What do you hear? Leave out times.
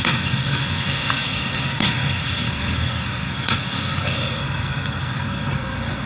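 Yellow plastic toy tennis racket hitting a ball.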